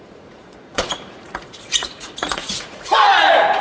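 Celluloid-type table tennis ball clicking off the bats and table in a short, fast rally, after a quiet pause for the serve. About three seconds in, a loud burst of cheering and shouting as the point is won.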